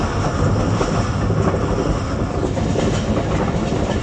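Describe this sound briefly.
Passenger train running at speed, heard from its last coach: a steady rumble and rattle of the wheels on the rails.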